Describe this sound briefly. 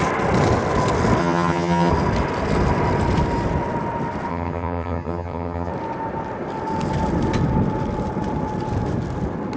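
Airbus A320 jet engines on the runway after landing.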